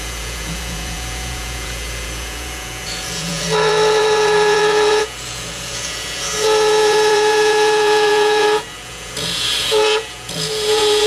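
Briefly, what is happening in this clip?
Wood lathe spinning an epoxy blank with a low steady hum.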